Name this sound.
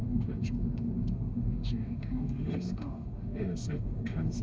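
car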